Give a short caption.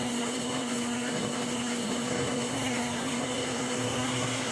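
Wood lathe motor running with a steady hum while a turning tool cuts a spinning blank of hard hickory, with a constant hiss of wood being cut away as shavings fly.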